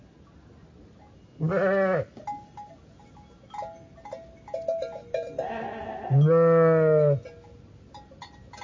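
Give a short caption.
Kangal sheep bleating.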